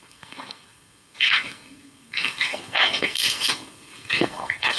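Pages of a paperback picture book being opened and turned by hand: a few faint, short paper rustles, the loudest about three seconds in.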